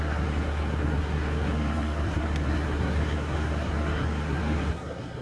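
A steady low rumble with a hiss over it. It stops abruptly about four and a half seconds in and gives way to a quieter outdoor background.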